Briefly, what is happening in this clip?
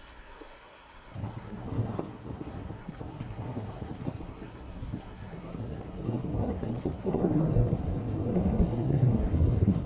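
Steady rain with thunder.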